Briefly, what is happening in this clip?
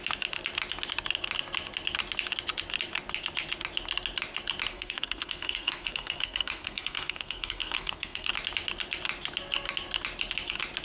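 Continuous fast typing on a Geonworks Frog mechanical keyboard with Cherry MX Black Clear Top (New Nixie) linear switches in an aluminium plate, with no foam or dampening.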